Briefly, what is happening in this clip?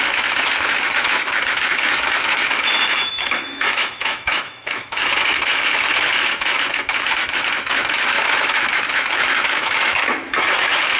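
Dense, rapid mechanical clattering like a fast typewriter or rattle.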